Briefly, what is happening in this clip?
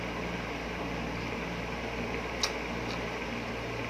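Steady low hum and hiss of room background noise while a piece of ripe mango is chewed.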